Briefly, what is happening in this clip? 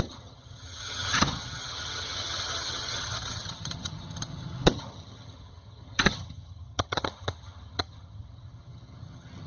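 Display fireworks fired from ground racks: a series of sharp bangs as shells launch and burst.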